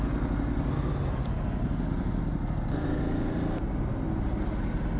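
Ducati motorcycle engine running steadily at low speed as the bike rides through town. The engine note rises about two and a half seconds in.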